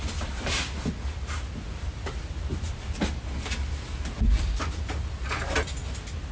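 Scattered light knocks and handling noises from a person moving about a small room and picking things up, over a low steady hum, with one dull thump about four seconds in.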